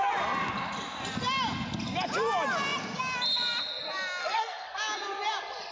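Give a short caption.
Basketball game sounds on a hardwood gym court: the ball bouncing on the floor, sneakers squeaking and voices calling out.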